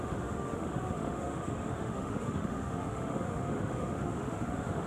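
BMW R 1200 GS flat-twin motorcycle cruising at a steady speed: a constant rush of wind and road noise with the engine's even drone and faint steady whine underneath.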